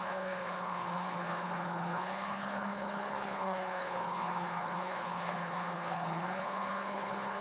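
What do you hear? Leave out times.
Two-stroke chainsaw cutting lengthwise through a log along a lumber cutting guide, running at full throttle with its pitch wavering as the chain works through the wood.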